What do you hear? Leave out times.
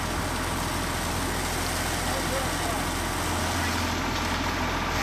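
Fire engine running steadily at pumping speed to feed a hose line, with the hiss of the water stream striking the burned van.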